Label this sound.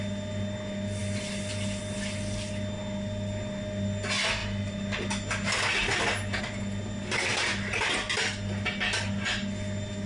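dishes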